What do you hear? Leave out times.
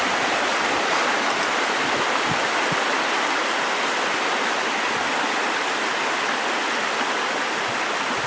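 Steady rush of flowing river water, an even hiss with no pauses.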